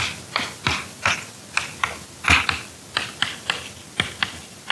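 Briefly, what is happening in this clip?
Chalk tapping on a chalkboard while a line of math is written: faint, short, irregular taps and clicks.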